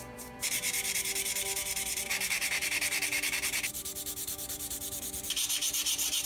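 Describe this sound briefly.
Sanding stick and sanding sponge rubbed in rapid back-and-forth strokes over small plastic model-kit parts, in several spells.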